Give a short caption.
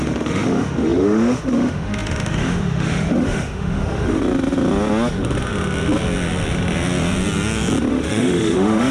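Mini dirt bike engine revving hard and backing off over and over.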